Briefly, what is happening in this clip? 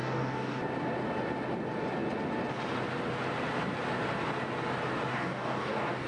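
Vervaet Beet Eater 925 self-propelled sugar beet harvester working.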